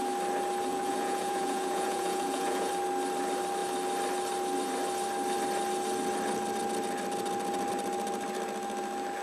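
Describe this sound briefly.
Metal lathe running with a steady tone while a turning tool faces a mild steel valve eccentric mounted on a mandrel.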